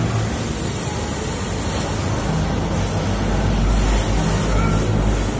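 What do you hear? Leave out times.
Gas welding torch hissing steadily as it welds the exhaust's middle muffler section, over a fluctuating low rumble of vehicle engines.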